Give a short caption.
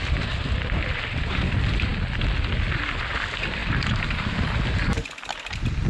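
Wind buffeting a helmet-mounted action camera's microphone over the rumble and rattle of a mountain bike rolling down a rough dirt singletrack, with many small clicks and knocks from the bike and trail.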